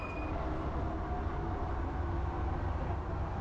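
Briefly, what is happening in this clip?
Alstom NS-2016 metro train.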